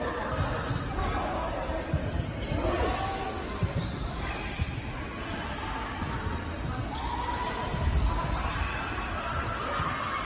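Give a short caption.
Players' voices calling and chatting in an echoing sports hall, with scattered thuds of a volleyball bouncing on the wooden court floor.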